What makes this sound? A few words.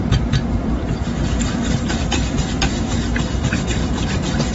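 paintbrush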